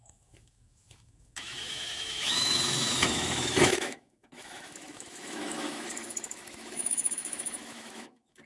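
Cordless drill driving a hole saw into the sheet-metal fender of a Jeep Cherokee XJ. It starts about one and a half seconds in with a high ringing screech as the teeth bite the metal, stops briefly around four seconds in, then runs again more quietly and pauses once more near the end.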